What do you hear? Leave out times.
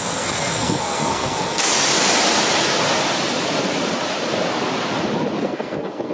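Aircraft engine noise with wind on the microphone.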